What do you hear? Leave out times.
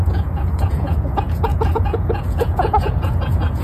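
Chickens clucking.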